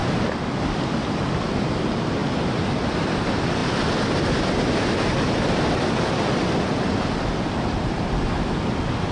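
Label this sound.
ocean waves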